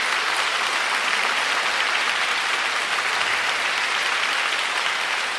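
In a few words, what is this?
audience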